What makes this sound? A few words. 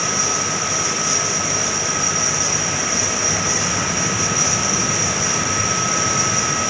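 jet engine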